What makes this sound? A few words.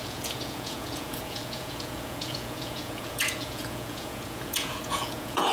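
cough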